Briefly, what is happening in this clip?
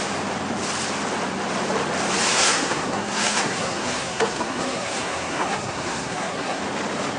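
A small open boat under way: its motor runs steadily with a low hum beneath the rush of water along the hull, and wind buffets the microphone in repeated gusts.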